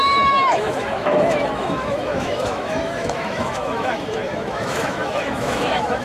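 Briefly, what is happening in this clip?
Spectators chatting.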